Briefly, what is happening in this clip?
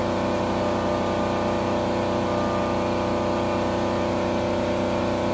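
Haas VF2 CNC vertical mill cutting metal under flood coolant: a steady machining whine of several held tones over the hiss of the coolant spray.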